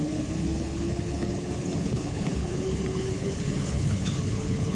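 Class 465 Networker electric train heard from inside the carriage: a steady rumble of wheels on track, with the traction motors' whine rising slowly in pitch as the train gathers speed.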